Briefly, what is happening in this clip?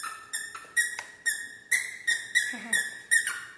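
A squeaky dog toy being chewed.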